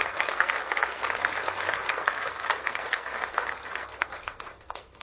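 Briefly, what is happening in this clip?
Audience applauding.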